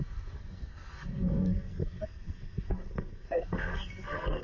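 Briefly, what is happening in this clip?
Muffled underwater sound picked up by the camera while diving: a steady low rumble of water moving around the housing.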